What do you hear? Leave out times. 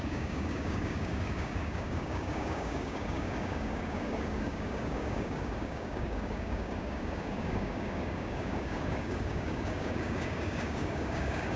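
Freight cars of a long mixed freight train rolling past close by: steady heavy wheel-on-rail rumble with the clickety-clack of wheels over rail joints.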